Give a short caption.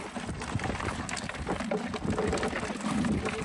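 Wind buffeting the microphone as a low rumble, with scattered short knocks and clatter.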